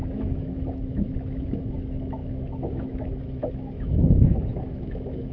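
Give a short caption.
Water slapping and knocking against the hull of a small fishing boat at sea.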